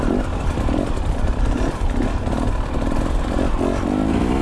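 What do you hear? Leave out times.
Two-stroke dirt bike engine being ridden in short bursts of throttle.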